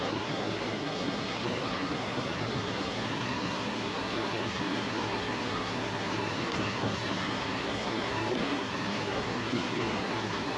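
Steady rush of river water flowing through the dam's gates, with one sharp click about halfway through.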